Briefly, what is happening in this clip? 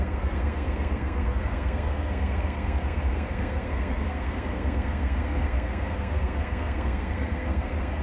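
Pot of sinigang broth with greens at a steady boil on a gas burner: a continuous low rumble and bubbling with no change.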